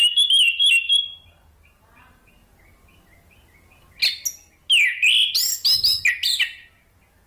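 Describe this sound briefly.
Orange-headed thrush singing in four loud phrases of rapid, varied notes with quick sliding pitches, separated by short pauses.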